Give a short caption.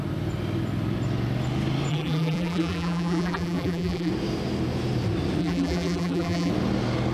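Diesel locomotive engines of an approaching CSX train.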